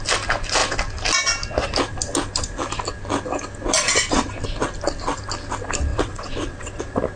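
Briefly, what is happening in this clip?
Close-miked mukbang eating sounds: chewing and biting food, with metal chopsticks clicking against a metal bowl.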